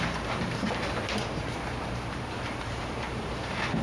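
A few light, irregular clicks and knocks over a quiet room hum, with no guitar playing yet.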